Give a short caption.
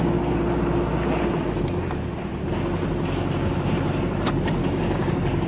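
Delivery truck engine running while driving, with road noise, heard from inside the cab.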